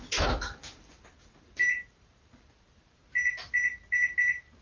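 Oven door shut with a clunk, then an electric range's control panel beeping as it is set to bake: a single short beep about two seconds in, then four quick beeps.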